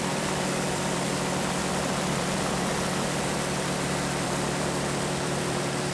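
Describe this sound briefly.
Light propeller aircraft's engine droning steadily in flight, heard from an open cockpit with a rush of air.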